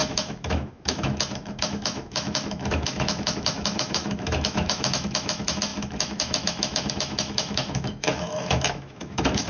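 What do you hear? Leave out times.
1945 Olympia Progress portable typewriter being typed on steadily.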